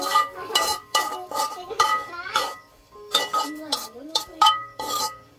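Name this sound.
cookware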